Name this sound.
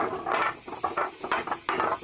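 hammer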